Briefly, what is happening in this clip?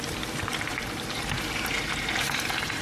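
Pork chops with lemongrass frying in hot oil in a pan: a steady sizzle with many small crackles and pops throughout.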